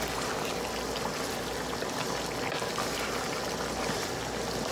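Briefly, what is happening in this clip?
Beef pochero stew simmering in a pan, a steady bubbling hiss.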